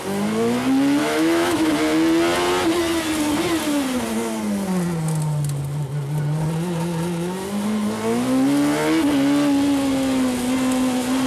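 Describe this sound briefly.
Fisher Fury sports racer's engine driven hard on a sprint run, heard from its open cockpit.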